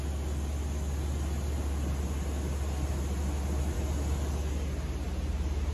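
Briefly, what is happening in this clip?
Cold start of a 1976 Corvette's Chevy 350 V8 with newly installed spark plugs.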